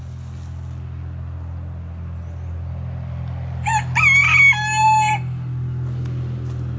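A rooster crows once, about four seconds in: a few short broken notes, then a held final note, lasting about a second and a half. A steady low hum runs underneath.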